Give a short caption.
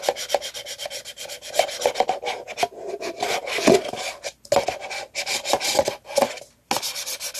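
Paper cups rubbed and scraped against each other by hand in quick, repeated strokes.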